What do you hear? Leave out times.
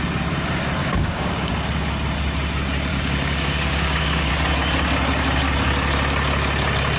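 The 2014 Ram 3500's 6.7-litre Cummins turbo diesel idling with a steady low hum.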